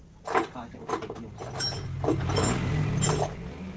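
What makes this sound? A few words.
hand tools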